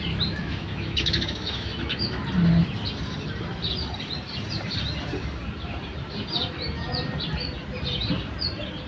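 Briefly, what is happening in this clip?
Small birds chirping.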